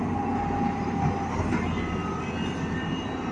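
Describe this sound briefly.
Tata Hitachi EX210 hydraulic excavator working in power mode, its diesel engine running steadily under load as it digs, swings and dumps soil.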